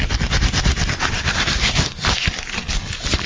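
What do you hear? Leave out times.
Disposable gloves rubbing and rustling as gloved hands move fast right at a foam-covered microphone: a dense, continuous rustle with many sharp crackles, and low thumps where the hands brush the foam cover.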